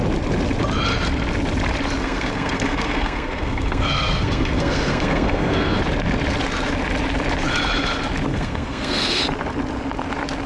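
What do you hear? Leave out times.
Wind rushing over an action camera's microphone together with knobby mountain-bike tyres rolling over a dirt singletrack, a steady rough noise as the e-bike runs along the trail.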